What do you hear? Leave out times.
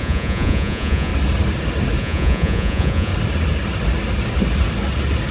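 Moving train heard at an open carriage window: a steady low rumble with rushing air noise and scattered light clicks and rattles.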